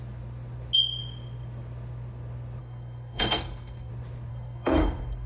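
Wooden bedroom door being pushed shut. A sharp click with a brief ringing tone comes about a second in, then a knock, then a louder knock a second and a half later, and a smaller knock near the end.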